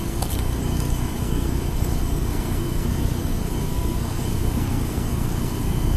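Low, steady background rumble with a few faint steady high whine tones over it, and a faint click about half a second in.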